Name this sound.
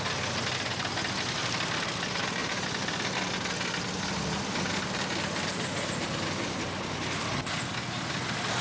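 car engine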